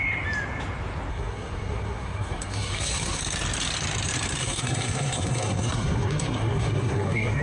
Am Justizzentrum, court, jobcenter, Köln - yard ambience
evening ambience in between housing area and court district / job center, few people passing-by, blackbirds, distant train. the area seems deserted after business hours.
(SD702, Audio Technica BP4025)
Nordrhein-Westfalen, Deutschland, European Union, April 2013